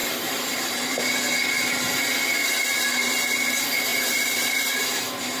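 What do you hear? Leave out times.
Steady machine hum with a steady high whine, broken by a few sharp knocks and clicks from handling things on a wooden workbench.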